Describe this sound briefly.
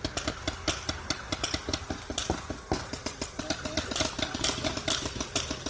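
Paintball markers firing in quick, irregular volleys of sharp cracks, over a steady low hum.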